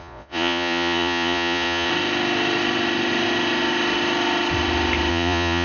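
Hydraulic press's electric motor and pump start abruptly under half a second in and run with a loud, steady whine and hiss. A deeper hum joins about four and a half seconds in.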